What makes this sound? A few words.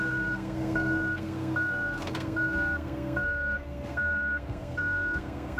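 backup alarm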